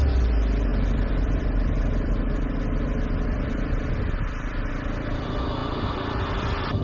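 Zontes T310 motorcycle's single-cylinder engine running at a steady cruise, mixed with wind and road noise rushing over the handlebar-mounted camera.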